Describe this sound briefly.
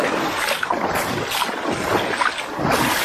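Shallow river water sloshing and splashing without a break as people wade through it.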